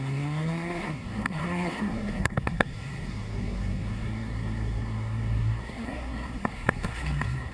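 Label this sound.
jet ski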